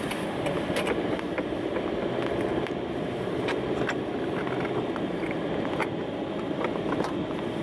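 A car driving on a snow-covered road, heard from inside the cabin: steady tyre and engine noise with scattered sharp clicks and ticks.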